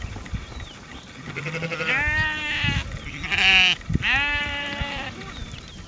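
Sheep in a grazing flock bleating: three or so calls in the middle, the loudest a short quavering one about three and a half seconds in.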